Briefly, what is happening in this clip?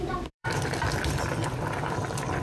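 Chicken pieces simmering in a little seasoned water in a stainless steel pan: a steady low bubbling. A few sharper knocks and scrapes come from a wooden spoon stirring the chicken.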